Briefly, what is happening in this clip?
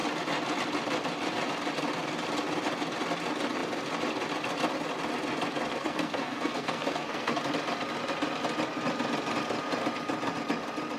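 Nostalgia snow cone cart's electric ice shaver running steadily, its stainless steel blade shaving ice cubes into snow.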